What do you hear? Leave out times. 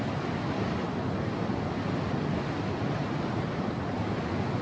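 Steady rush of white water from a rocky river cascade tumbling over boulders.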